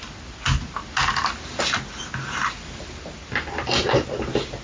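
A handful of small, sharp plastic clicks and taps, irregularly spaced, as an OO gauge model tender is coupled to its locomotive and settled onto the track.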